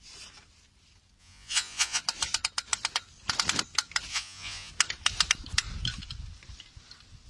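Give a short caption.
Garden parasol's hand-crank opening mechanism being wound, clicking rapidly in runs.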